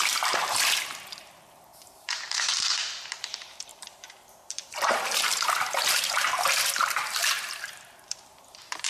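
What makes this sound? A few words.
mussel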